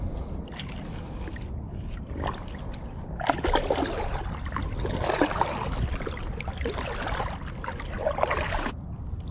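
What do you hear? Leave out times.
Kayak paddle strokes in water.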